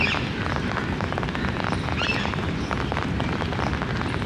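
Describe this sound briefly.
Light rain drizzling steadily with many small raindrop taps, and scattered short bird chirps now and then.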